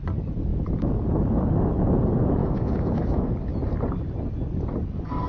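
Wind and water noise on the microphone of a kayak-mounted camera: a steady low rumble with a few faint clicks. A faint steady high tone begins near the end.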